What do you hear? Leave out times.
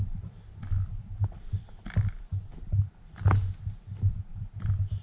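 Footsteps of a person walking on a dirt forest trail.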